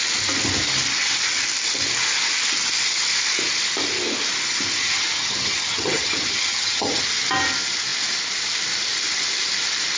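Patin fish steaks and aromatics sizzling steadily in hot oil in a wok, stirred with a wooden spatula that knocks against the pan now and then. One knock about three-quarters of the way in rings briefly.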